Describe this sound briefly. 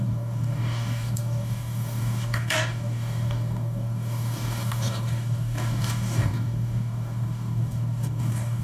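Small clicks and taps of tweezers and a pry tool working on a Samsung Galaxy A3's internal parts, over a steady low hum.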